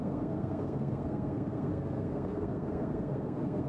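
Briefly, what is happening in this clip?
Steady drone of a jet airliner in flight, engine hum and rushing air heard from inside the passenger cabin.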